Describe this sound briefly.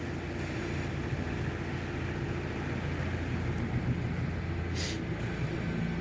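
A rescue boat's engine running steadily, with water rushing.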